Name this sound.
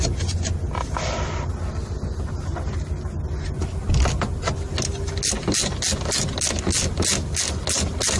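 ratchet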